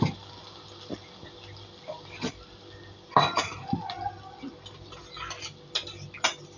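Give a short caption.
Irregular clinks, knocks and scrapes of a steel mixer jar and utensils against an iron kadhai as spinach purée is tapped and scraped out into the pan, over a faint sizzle from the pan.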